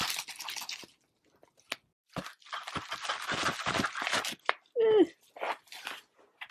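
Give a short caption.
Makeup palette packaging being handled and unwrapped: two long spells of crinkling, crunching rustle with scattered small clicks.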